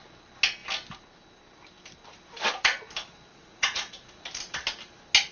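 Sharp metallic clicks of a torque wrench on the cylinder-head nuts of an air-cooled VW Type 1 engine, coming singly and in short groups at uneven intervals as each nut is checked. The nuts are holding their torque.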